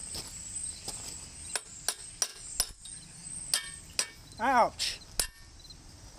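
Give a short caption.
Insects chirp steadily.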